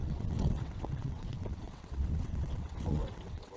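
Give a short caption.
Footsteps through tall dry grass in an uneven walking rhythm, with the stalks swishing and brushing against the microphone.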